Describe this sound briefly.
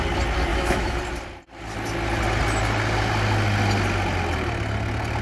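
Bulldozer's diesel engine working steadily under load, its pitch shifting a few times as it eases off and picks up again.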